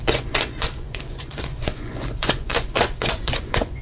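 A deck of oracle cards being shuffled and handled by hand: a fast, irregular run of sharp clicks and snaps from the cards.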